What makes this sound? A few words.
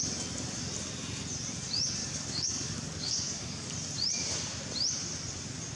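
chirping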